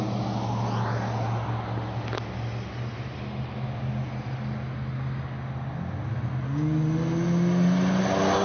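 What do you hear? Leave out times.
BMW 535i straight-six through a custom Proven Power exhaust: a steady exhaust drone as the car approaches.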